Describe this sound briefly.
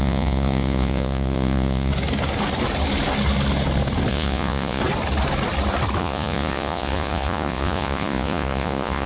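A helicopter's rotor and turbine running as it hovers just off the helipad, with a heavy low rumble.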